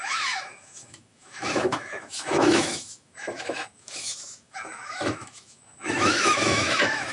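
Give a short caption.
Electric motor and gearbox of an RGT Bowler 1/10-scale RC crawler whining in stop-start bursts, the pitch rising and falling with the throttle. The tyres scrape on the wooden boards and dirt.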